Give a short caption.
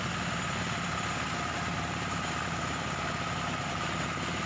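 Small engine-driven rice thresher running steadily, a constant engine hum with the threshing drum turning as rice stalks are fed in.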